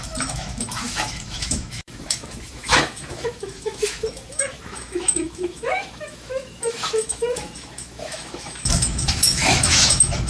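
Excited dog whining in a run of short, high whimpers while greeting its owner, with scattered soft bumps. Near the end a louder rustling of movement comes in as the dog scrambles about.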